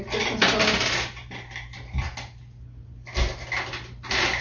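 Dishes and cutlery clinking irregularly, with people talking in the background.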